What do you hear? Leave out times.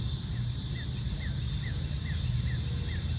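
Evening outdoor ambience: a steady hum of insects over a low rumble.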